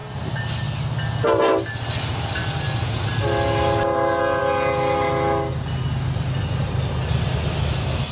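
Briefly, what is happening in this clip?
Diesel freight locomotive horn.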